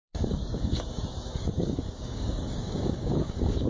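Wind buffeting a phone's microphone: an uneven, gusty low rumble that starts abruptly just after the audio begins.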